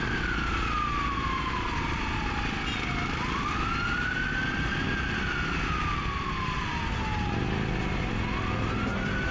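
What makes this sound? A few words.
siren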